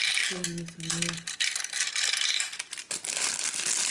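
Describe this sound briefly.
Small plastic items rattling and clattering as they are handled and sorted into a clear acrylic organizer.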